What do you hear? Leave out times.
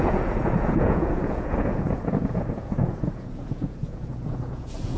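A thunderclap: it starts suddenly and loudly.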